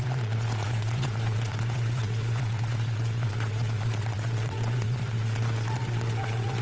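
Steady rain falling on wet stone paving and grass, a continuous hiss dotted with many small drop ticks, over a steady low hum.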